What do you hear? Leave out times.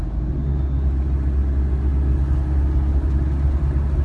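Car engine and road noise heard from inside the cabin while driving: a steady low rumble whose engine note shifts a couple of times as the speed changes.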